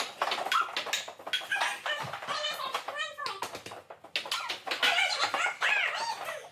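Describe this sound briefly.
Ping pong ball clicking repeatedly off the table and paddles during play, with children's high-pitched voices calling out over it for much of the time.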